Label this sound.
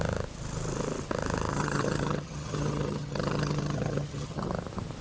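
cat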